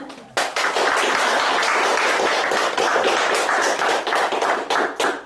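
Audience applauding: many hands clapping together, starting about half a second in and dying away near the end.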